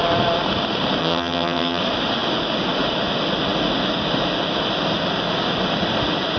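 Boeing 737-800's CFM56-7B jet engines at takeoff thrust as the airliner rolls, rotates and lifts off: a steady, even rushing noise.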